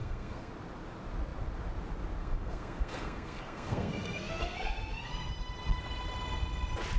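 New York City subway train pulling out, a low steady rumble of wheels on the rails. About three and a half seconds in, the train's electric propulsion starts a whine that rises in pitch, then holds a steady high tone. A few sharp clacks sound near the end.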